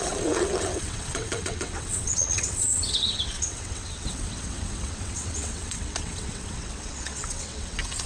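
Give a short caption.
Diced onion sizzling in hot oil in a frying pan, stirred and scraped with a wooden spoon in runs of short clicks and scrapes, while small birds chirp now and then.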